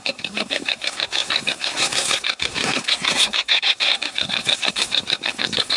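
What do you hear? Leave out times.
Hack shack spirit box, a radio hacked to sweep non-stop through the stations, chopping out a rapid, even stream of static and brief radio fragments.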